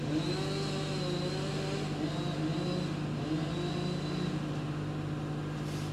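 Chainsaw running at high speed, cutting into the trunk of a dead horse chestnut tree to fell it; the engine note holds steady with small dips in pitch as it bites.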